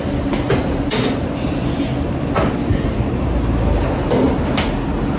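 A few short, sharp knocks and clicks of things being handled, about six in three loose pairs, the loudest just under one and a half seconds in, over a low steady room hum.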